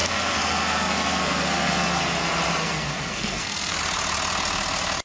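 Farm tractor's diesel engine running steadily, cutting off abruptly near the end.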